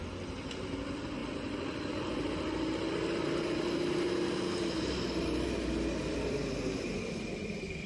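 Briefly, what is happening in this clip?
A bus drives past on the road.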